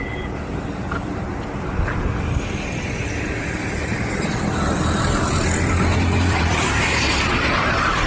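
Road traffic with a motor vehicle's engine: a steady rumble that grows louder over the second half.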